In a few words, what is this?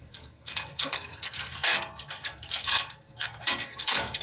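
roller chain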